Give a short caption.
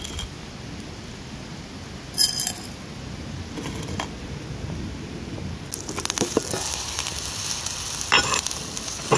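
Sharp knocks and clinks of hard objects on a stone mortar and stone slab while coffee is made.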